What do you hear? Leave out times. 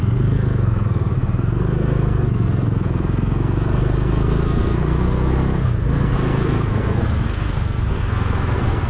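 Motorcycle engine running steadily while riding along the road, with a low hum and road noise.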